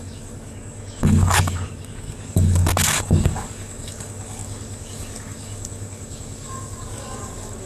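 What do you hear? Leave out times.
Crunchy fried snack stick being bitten and chewed close to the microphone.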